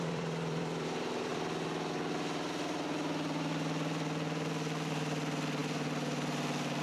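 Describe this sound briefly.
V8 engine of a John Deere 6030 pulling tractor running steadily at idle.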